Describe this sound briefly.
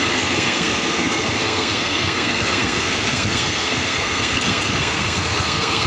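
Alsthom diesel-electric locomotive 4221, re-engined with a Caterpillar diesel, pulling a passenger train past.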